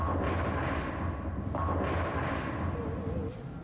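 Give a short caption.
Claw machine being played against a low arcade hum.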